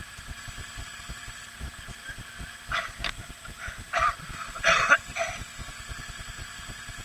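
ATV engines idling, a low, fast, even pulsing throughout. About two and a half seconds in comes a run of about five short, sharp yelps over roughly two and a half seconds, the loudest sound here.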